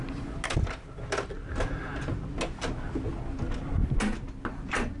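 A door being handled and closed: a handful of sharp knocks and latch clicks over a low steady hum, the loudest about a second in and again near four seconds.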